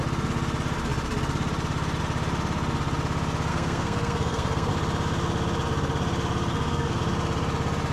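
Troy-Bilt Bronco riding tractor's engine running at a steady speed.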